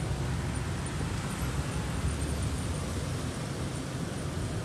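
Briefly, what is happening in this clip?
Busy street traffic, cars and motorbikes passing, as a steady low rumble, with a couple of brief high tones.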